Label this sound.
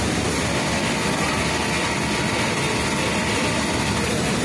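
sewing machine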